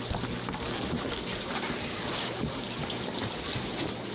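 A cardboard shipping box being opened by hand and its styrofoam liner lid lifted off, making an irregular run of rustles, scrapes and light knocks.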